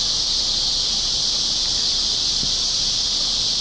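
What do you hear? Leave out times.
Steady high-pitched drone of a summer insect chorus.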